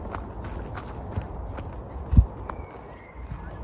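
Footsteps on a dirt woodland path, a string of soft crunching steps, with one loud low thump a little past halfway.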